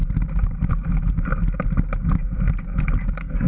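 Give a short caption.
Engine of a small off-road vehicle running steadily while riding a rough dirt trail, with frequent knocks and rattles throughout.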